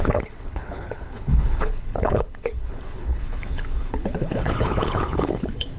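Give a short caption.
Close-miked gulping and swallowing of liquid drunk from a round glass bottle, with wet mouth sounds.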